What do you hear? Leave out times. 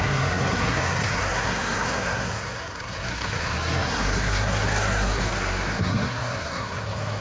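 Diesel engine of a JCB 3CX backhoe loader running while it pushes brush with its front bucket.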